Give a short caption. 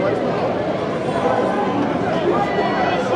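Indistinct voices talking and chattering, no words clear enough to make out, over a steady outdoor background.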